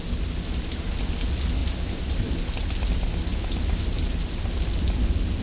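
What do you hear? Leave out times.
Thunderstorm: steady rain hissing.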